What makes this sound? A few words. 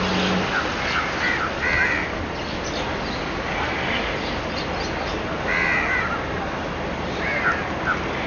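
crow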